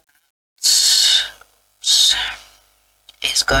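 A woman sighing twice, two breathy exhalations about a second apart, the second fading away.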